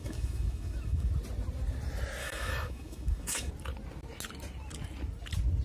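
Mouth sounds of someone eating cooked ghonghi (freshwater snails): a soft slurp about one and a half seconds in and chewing, with a sharp click about halfway through that is the loudest sound and a smaller click a second later.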